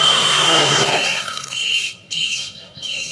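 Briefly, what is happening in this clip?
Bubba electric fillet knife cutting crappie fillets.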